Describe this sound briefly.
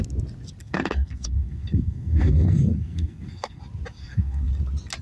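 Close handling noise on a body-worn camera: scattered sharp clicks and ticks, with sleeve rustle and a few low rumbles as the arms move right across the microphone.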